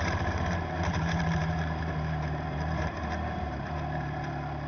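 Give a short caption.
Boat engine running with a steady low hum.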